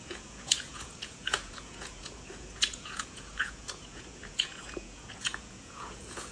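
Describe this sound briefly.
Close-miked chewing and crunching of frozen passionfruit ice coated in black and white sesame seeds.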